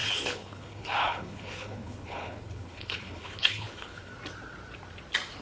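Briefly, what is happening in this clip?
A person eating hot jhol momo: repeated breathy puffs of blowing on the steaming soup, along with chewing and a few light clicks of a metal spoon in the bowl.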